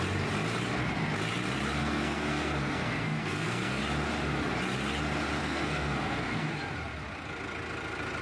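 Gromax Hindustan 60 tractor's diesel engine, just started, revved up and down several times, then settling about seven seconds in to an even idle with no hunting.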